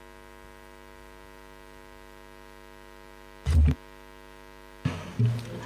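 Steady electrical mains hum with many overtones in the chamber's sound system, broken once by a brief loud burst a little before four seconds in. The hum cuts off suddenly about five seconds in.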